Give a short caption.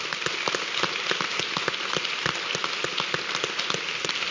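Audience applauding.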